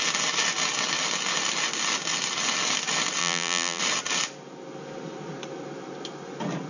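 Wire-feed welder arc crackling steadily for about four and a half seconds as a bead is laid on a steel truck axle housing, stopping abruptly, followed by a few light clicks.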